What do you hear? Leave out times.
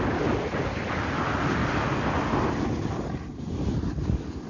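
Wind rushing and buffeting over a phone's microphone during a fast snowboard descent, mixed with the board's edges scraping over packed snow.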